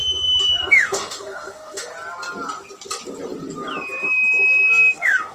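Sirtu birdsong: a long, high, steady whistle ending in a quick falling sweep, twice, with lower twittering in between.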